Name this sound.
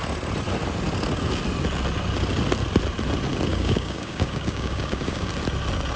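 tractor engine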